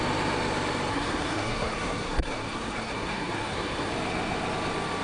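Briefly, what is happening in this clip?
Fendt 1167 Vario MT tracked tractor's diesel engine running steadily under load while pulling a deep subsoiling ripper, with the rubber track running gear rolling along.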